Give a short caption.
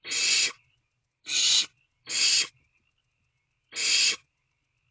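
Barn owlets making rasping, hissing 'snore' calls, the begging call of young barn owls.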